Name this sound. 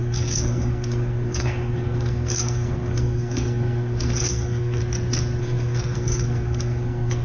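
poker chips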